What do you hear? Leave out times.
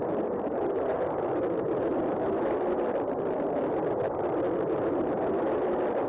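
Aircraft engines in flight: a loud, steady rushing drone without a clear pitch.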